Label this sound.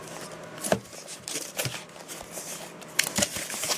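package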